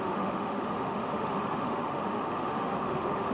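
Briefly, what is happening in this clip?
Creek in flood pouring through whitewater rapids.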